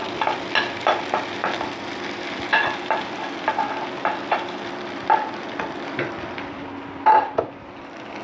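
Spatula scraping and tapping against a steel bowl and a pan as white sauce is scraped onto pasta, in irregular sharp clicks over a faint steady sizzle of the pan. One louder knock comes about seven and a half seconds in.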